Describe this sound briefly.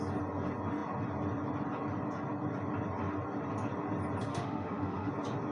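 Tabletop wet grinder running steadily, its motor and stone rollers turning through dosa batter with a constant hum. A few brief clicks are heard.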